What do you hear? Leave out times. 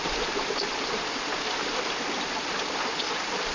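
Creek water running with a steady rushing sound, with a few faint ticks of small splashes.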